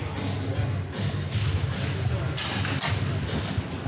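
Ice hockey rink sounds: skates scraping the ice in short swishes, with a smaller knock and then a sharp crack about three seconds in, the loudest sound.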